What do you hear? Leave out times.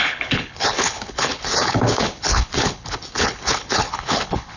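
Slime being peeled out of a clear plastic mould and squeezed by hand, making dense sticky crackles, pops and tearing sounds, with a brief lull late on.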